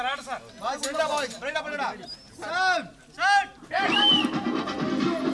India, Karnataka, Hampi, Kollywood, filming, cinema